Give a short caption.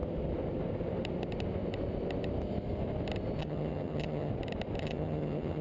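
Sportbike engine running at road speed, its note slowly rising and falling with the throttle, under a heavy rush of wind on the microphone.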